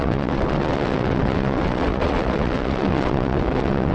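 Loud, steady wind rumble on the microphone of a camera on a moving vehicle, heavy in the low end, with no distinct engine note or impact.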